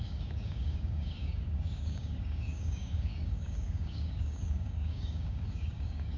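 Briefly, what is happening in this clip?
Many small birds chirping and calling over and over, over a steady low rumble.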